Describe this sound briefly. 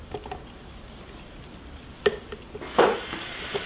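A spatula scraping sticky peanut-butter cookie dough off a stand mixer's beater and around a stainless steel bowl.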